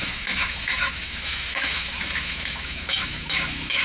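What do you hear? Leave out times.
A metal spatula scraping and clattering against a wok as vegetables are stir-fried, over a steady sizzle of frying.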